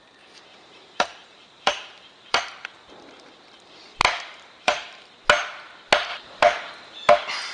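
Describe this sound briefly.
Sharpened wooden stakes being hammered into the ground with an axe. A few single knocks come first.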